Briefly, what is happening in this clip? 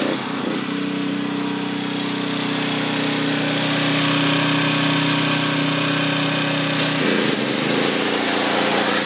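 Pressure washer running steadily: a motor hum under the hiss of the water jet spraying on metal.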